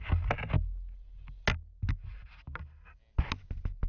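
Sharp knocks and clatter of gear and handling on a small fishing boat, a dense run of them at the start and single loud knocks about one and a half seconds in and again near the end, over a low steady rumble of the boat.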